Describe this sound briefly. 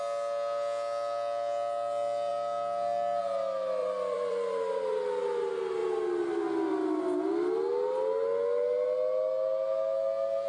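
Federal Signal Thunderbolt 1000T rotating mechanical siren sounding its wail signal.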